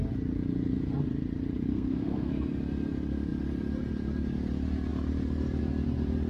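Motorcycle engine running at a steady, even pitch while riding, heard from on board the bike.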